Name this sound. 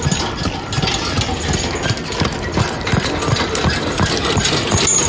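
horse hooves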